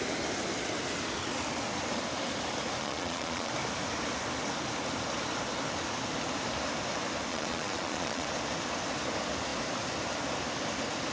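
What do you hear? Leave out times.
Muddy floodwater rushing over the broken edge of a submerged low concrete causeway and cascading down, a steady rush of water.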